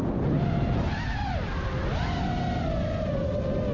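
Brushless motors and propellers of a 6S five-inch FPV quadcopter (iFlight Nazgul Evoque) heard from its onboard camera. The whine swoops up and down in pitch over the first two seconds as the throttle changes, then settles into a steady whine that dips slightly near the end, over a low rumble.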